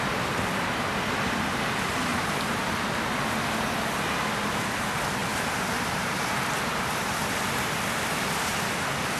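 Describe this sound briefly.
Steady rumble of boat engines running on the channel, mixed with the wash of water.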